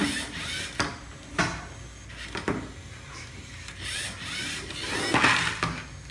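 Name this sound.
robot motor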